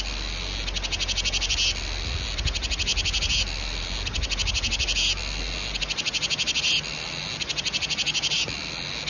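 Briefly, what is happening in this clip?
Cicadas singing.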